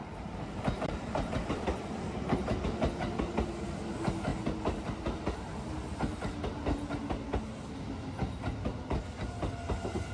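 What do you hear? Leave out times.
Kintetsu limited express electric train running along the platform track.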